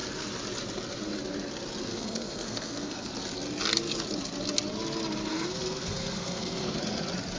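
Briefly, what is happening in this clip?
An RC crawler's 540-size 35-turn brushed electric motor and geared drivetrain whine as the throttle is worked, the pitch wavering up and down.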